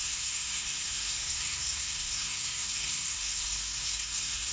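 Duck breast sizzling steadily in a frying pan, an even hiss of fat frying.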